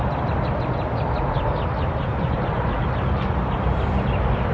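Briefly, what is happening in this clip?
Outdoor ambience: a steady low rumble.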